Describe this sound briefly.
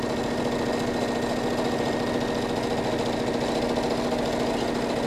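Brother ST150HDH heavy-duty sewing machine running at a steady speed with an even hum, stitching a straight seam through two layers of flannel.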